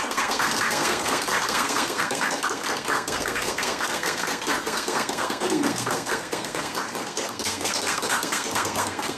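A small group applauding, starting suddenly and keeping up a steady, dense patter of claps.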